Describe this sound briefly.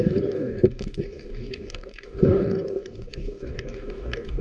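Muffled underwater sound picked up by a camera below the surface while snorkeling: water gurgling and sloshing, dull and bass-heavy.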